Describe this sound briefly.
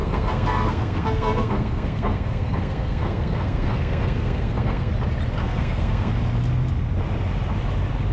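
Steady, heavy rumble of road traffic.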